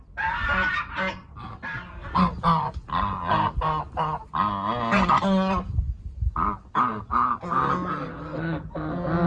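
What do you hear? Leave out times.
Domestic geese honking repeatedly in short calls.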